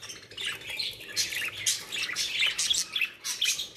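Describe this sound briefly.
Budgerigars chattering and squawking in a cage: a near-continuous stream of quick high chirps and warbles.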